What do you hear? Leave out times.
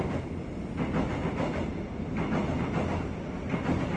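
Electric commuter train wheels rolling over a bolted rail joint, making a regular clickety-clack as each wheelset crosses the gap, over a rumble.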